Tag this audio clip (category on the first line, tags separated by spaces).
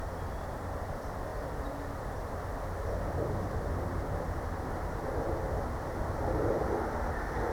Soundscapes > Nature
natural-soundscape nature soundscape phenological-recording meadow alice-holt-forest raspberry-pi field-recording